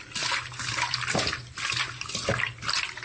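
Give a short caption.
A hand squishing and rubbing small cleaned fish through a wet wheat-flour paste in a stainless steel bowl, making irregular wet squelches. It is a flour rub that is part of cleaning the fish.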